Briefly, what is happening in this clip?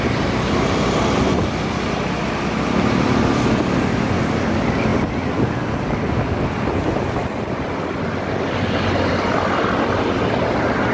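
Busy city road traffic heard from a moving motorbike: a steady low rumble of engines and road noise.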